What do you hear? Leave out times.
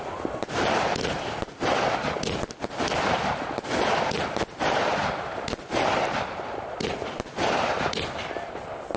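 Aerial fireworks display.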